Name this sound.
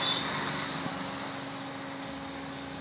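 motorcycle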